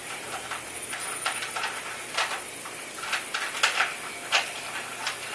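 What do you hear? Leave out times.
Yorkshire terrier puppy nosing and pushing a plastic bowl of dry kibble across a hard floor.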